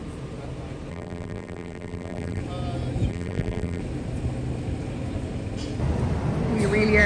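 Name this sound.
street traffic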